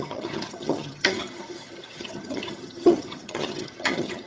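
Wooden spoon stirring wet diced potatoes, onion and bacon in a little water in a stainless steel stock pot, with a sloshing, wet churn and several sharp knocks of the spoon against the pot.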